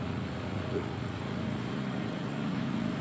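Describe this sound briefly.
A steady low machine hum at an even pitch.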